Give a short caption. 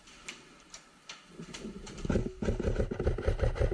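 Airsoft rifle firing full-auto bursts.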